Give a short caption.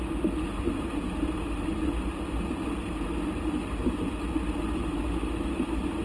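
Steady rushing of a mountain river running over rocks, a continuous low roar with no breaks.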